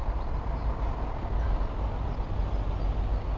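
Volkswagen Beetle Cabriolet's electric fabric soft top folding down: a steady low mechanical hum.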